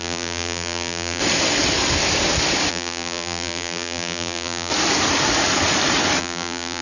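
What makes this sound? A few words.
river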